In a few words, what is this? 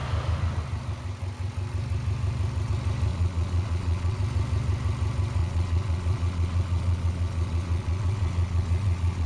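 car engine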